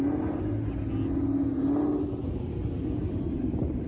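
Cars with loud exhausts driving past and accelerating, a steady low rumble under an engine note that rises to a peak about two seconds in, then drops away.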